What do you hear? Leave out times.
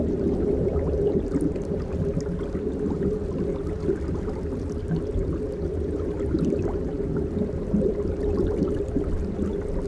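Aquarium water bubbling and running from filters and aeration: a steady, muffled wash of sound with no breaks.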